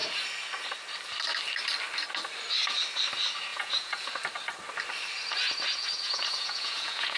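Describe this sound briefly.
Red-breasted sapsucker pecking at its nest hole in a tree trunk: scattered sharp taps.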